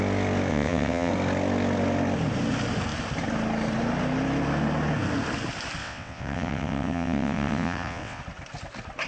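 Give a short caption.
Arctic Cat TRV 700 ATV engine revving hard under load as the quad ploughs through deep muddy water, with water splashing.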